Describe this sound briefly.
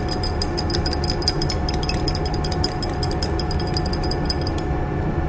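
Glass stirring rod clicking rapidly against the inside of a glass test tube while a phenol–water mixture is stirred.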